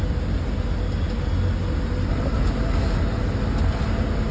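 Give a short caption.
School bus cruising at highway speed, heard from the driver's seat: a steady diesel engine drone under a constant low road and tyre rumble.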